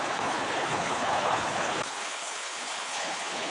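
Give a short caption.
Steady outdoor rushing noise of wind on the microphone.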